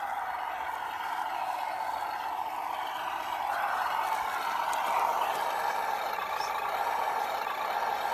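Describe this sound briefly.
Whine of an RC Suzuki Jimny scale crawler's electric motor and gears.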